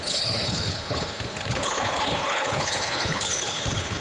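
Basketball bouncing on the court floor during play, a run of irregular dull thumps, with a few short high squeaks like shoes on the floor.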